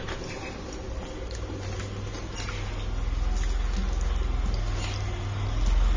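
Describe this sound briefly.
Close-up eating sounds: small wet mouth clicks and chewing, with soft squishing as fingers mix millet khichdi on a steel plate.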